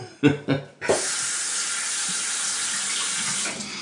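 Tap water running into a sink, a steady hiss that starts abruptly about a second in, lasts nearly three seconds, and tapers off near the end.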